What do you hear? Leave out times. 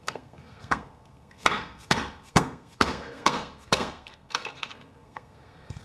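Irregular clicks, taps and knocks of a screwdriver against the metal engine case, prying at the clutch cover to break its gasket seal.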